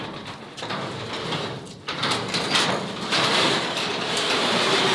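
A sectional garage door being moved by hand along its metal tracks, a long rattling noise that grows louder about two seconds in.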